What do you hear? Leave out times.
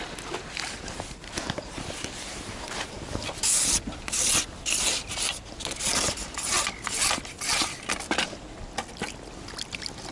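Close rustling and scraping handling noise, jacket sleeves and hands moving against the body-worn microphone, as a hooked roach is played on a long fishing pole and lifted from the water, with splashing from the fish at the surface.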